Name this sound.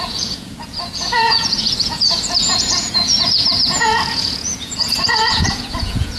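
chicken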